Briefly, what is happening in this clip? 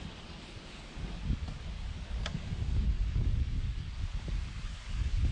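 Wind buffeting the microphone: a low, gusty rumble that grows louder over time.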